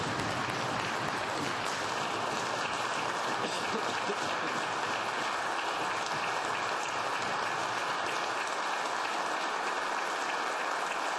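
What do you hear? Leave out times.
Applause from many people clapping at once, dense and steady at one level, long sustained.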